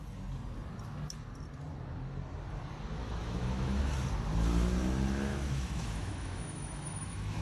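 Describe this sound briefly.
City street traffic: cars passing on a boulevard with a steady tyre-and-engine rumble.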